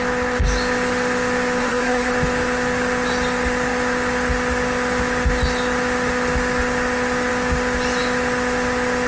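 Steady electrical hum in the recording, with a few soft low thumps scattered through it, the strongest about half a second in.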